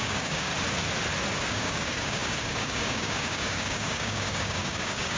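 Steady rushing hiss of a large fountain's falling and splashing water.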